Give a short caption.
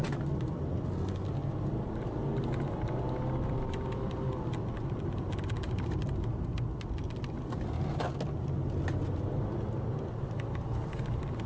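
Road and engine noise of a car heard from inside the cabin while driving: a steady low rumble, with faint rising and falling tones above it.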